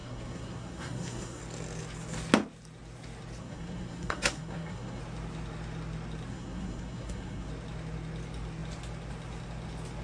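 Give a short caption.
Metal tools and parts clinking and clattering on a workbench as they are handled.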